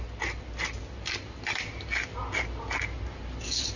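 Pepper grinder being twisted over a pan of vegetables, giving a run of short, crunchy grinding clicks at about two to three a second.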